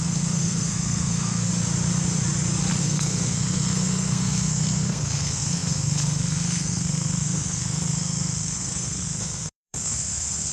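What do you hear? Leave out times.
Steady, high-pitched chorus of forest insects such as cicadas or crickets.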